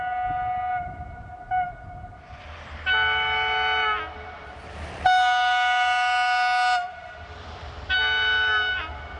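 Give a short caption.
Railway locomotive air horns sounding one after another.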